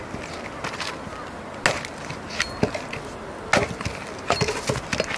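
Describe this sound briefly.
An axe chopping and splitting firewood logs.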